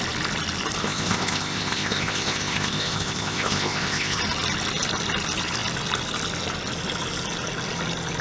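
Water churning and bubbling in a small stainless-steel tank as a small pump drives water in through a tube, a steady sound with a faint low hum under it.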